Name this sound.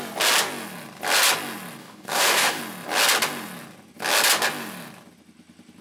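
motorcycle engine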